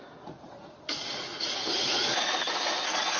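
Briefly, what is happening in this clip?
Cordless drill boring into a plywood board.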